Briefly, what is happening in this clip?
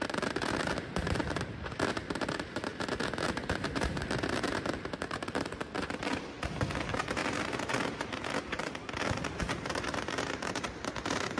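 Daytime fireworks display: a dense, unbroken barrage of bangs and rapid crackling from aerial shells and firecrackers.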